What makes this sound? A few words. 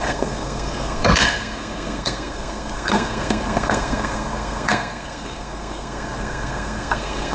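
sizzling tempering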